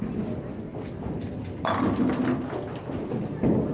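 A Seismic Venator Evolution bowling ball rolling down the lane, then crashing into the pins about two seconds in with a loud clatter of pins for a strike. A further knock follows near the end.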